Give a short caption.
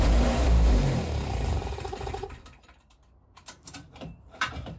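Small two-stroke engine running on methylated spirits, pull-started.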